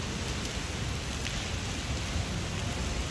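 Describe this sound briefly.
Steady rain falling.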